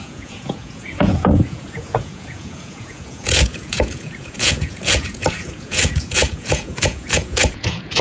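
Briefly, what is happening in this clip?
Kitchen knife chopping fresh parsley and dill on a wooden cutting board.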